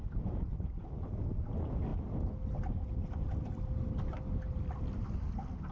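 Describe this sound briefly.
Strong wind buffeting the microphone in a steady low rumble, with choppy lake water washing against the boat.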